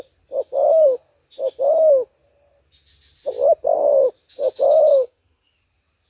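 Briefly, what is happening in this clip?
Spotted dove cooing loud and close: short deep coos in phrases of two to five.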